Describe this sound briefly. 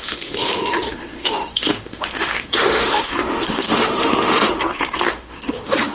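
Close-up eating sounds of one person biting into sauced fried chicken and slurping and chewing Jjapagetti black-bean instant noodles: many short smacking clicks and chewing noises.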